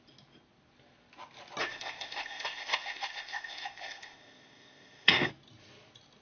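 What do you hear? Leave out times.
Wire whisk beating batter in a glass bowl.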